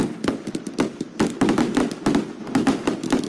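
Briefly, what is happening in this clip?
Aerial fireworks display.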